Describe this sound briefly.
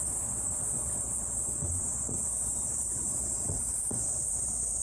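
A steady, high-pitched chorus of insects, with a few faint clicks scattered through it.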